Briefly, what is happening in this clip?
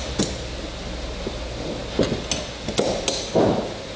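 Steel clamps on a glued wooden rail being set and tightened: scattered metallic clinks and knocks of the clamps against each other and the wood.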